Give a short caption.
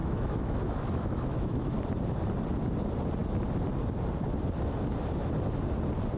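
Steady rumble of road and wind noise from a moving car, with wind buffeting the microphone.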